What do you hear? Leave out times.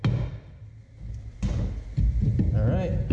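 A rusted rear brake drum is struck with a hammer to free it.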